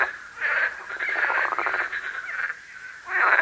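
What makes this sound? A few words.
frog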